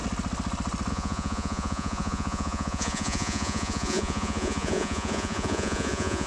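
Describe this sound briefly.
KTM 450 four-stroke enduro motorcycle engine running steadily under way, its pitch rising and falling now and then as the throttle is worked.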